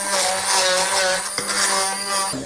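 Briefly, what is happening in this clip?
Hand-held immersion blender grinding a spice paste of shallots, galangal, turmeric, chilli and oil in its beaker.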